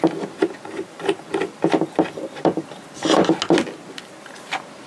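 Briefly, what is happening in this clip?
Clicks, taps and knocks of a camcorder being handled and fitted onto its holder's mounting screw.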